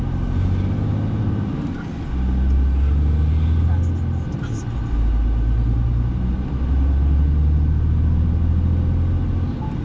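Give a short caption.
Lorry's diesel engine and road noise heard inside the cab while driving.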